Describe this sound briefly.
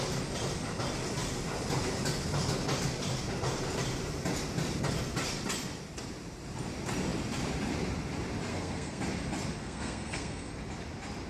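New York City Subway R62A train cars rolling past along an elevated platform: a steady rail rumble with the wheels clacking over rail joints.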